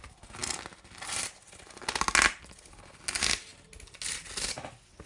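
Crinkling and rustling of a sealed courier package as hands tug and pry at its firmly glued flap, in about half a dozen short bursts.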